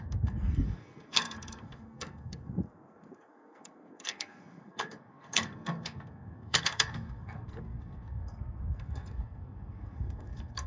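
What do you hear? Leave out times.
Metal clicks and scrapes from the door hardware of a homemade propane-tank tent stove as it is handled: the round spinner air-vent plate is turned and the spring door latch is worked. There are many sharp clicks, scattered irregularly, over a low rumble that comes and goes.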